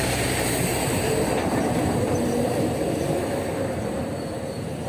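A motor vehicle passing close by on the road: a steady rumble with a faint whining tone, loudest in the first few seconds and easing off near the end.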